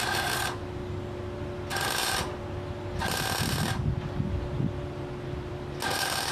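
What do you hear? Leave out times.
Welder laying short stitch welds on car-body sheet metal in an engine bay.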